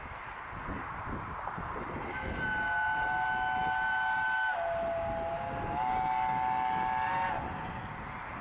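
Steam locomotive 60163 Tornado sounding its whistle, a chord of several notes held for about five seconds from about two seconds in; the pitch sags briefly about halfway and comes back up before it stops. Beneath it the locomotive's exhaust beats and running gear rumble as the train approaches.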